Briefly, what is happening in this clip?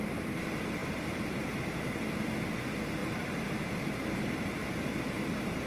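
Steady engine and airflow noise heard inside the cabin of a Boeing 737 airliner on its descent.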